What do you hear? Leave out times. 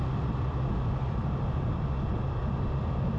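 Motorcycle engine running steadily at cruising speed, heard from on the bike, with steady road and wind noise.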